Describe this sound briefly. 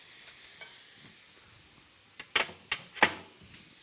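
Wire whisk beating eggs and milk in a glass bowl.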